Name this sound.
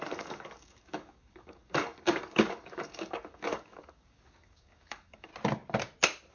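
crunching debris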